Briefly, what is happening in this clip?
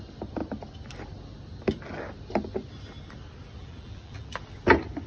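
Irregular clicks and knocks of plastic oil buckets and their lids being handled and pried open with a hand tool.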